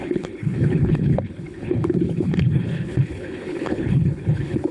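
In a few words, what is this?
water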